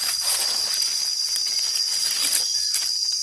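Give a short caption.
Steady high-pitched buzz of insects.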